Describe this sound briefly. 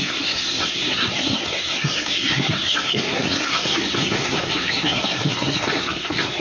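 A large flock of 45-day-old cockerels in a poultry house calling all at once: a dense, unbroken chatter of many short, high calls overlapping.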